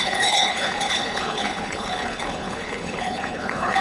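Kukeri costume bells clanking and jingling irregularly as the costumed mummers move, over a murmur of crowd voices.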